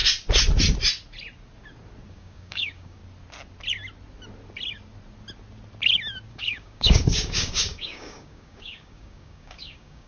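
Parrot squawking loudly in two bursts at the start and again about seven seconds in, with short chirps and whistles in between.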